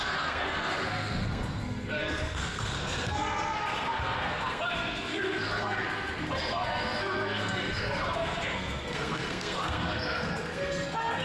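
Many players' voices shouting and calling out in a large, echoing gym, with foam dodgeballs bouncing and thudding on the wooden floor.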